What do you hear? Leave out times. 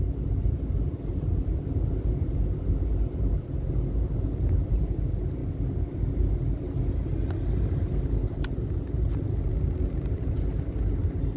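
Steady low rumble of a moving car heard from inside its cabin while driving.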